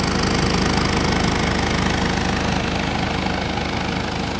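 2014 Jeep Cherokee Trailhawk's engine running steadily, heard from beneath the vehicle by the exhaust muffler.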